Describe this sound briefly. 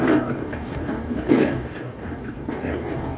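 Flatbed hand cart rolling over a concrete floor.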